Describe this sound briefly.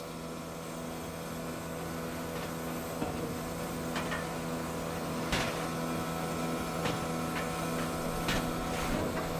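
Tri-ang Hornby Kneller Hall class OO gauge model locomotive under power.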